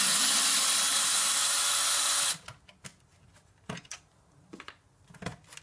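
Cordless drill backing a screw out of a plastic sprinkler controller: the motor spins up with a short rising whine, runs steadily for about two seconds, then stops. Light knocks and clicks follow as the loosened controller is handled.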